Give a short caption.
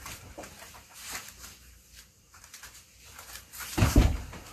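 Dull thuds of punches landing on a freestanding striking dummy.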